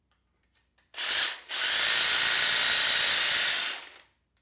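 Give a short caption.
Milwaukee M18 Fuel Quick Lok battery power head driving the articulating hedge trimmer attachment, its blades running free with no cutting load. It is triggered in four runs that start and stop abruptly.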